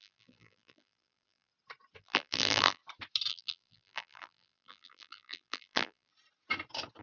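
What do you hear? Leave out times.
Small knocks and clicks of tools and a bench vise being handled.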